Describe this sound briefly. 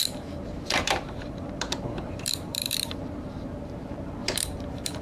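Metal hand tool clicking and tapping against the oil and water pump parts under a 2010 Yamaha R1's engine as the pump is fitted: scattered sharp clicks.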